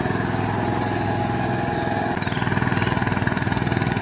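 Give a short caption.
VST Shakti 130 power tiller's single-cylinder direct-injection diesel engine running steadily under load as it drags a mud-leveling board through a flooded paddy.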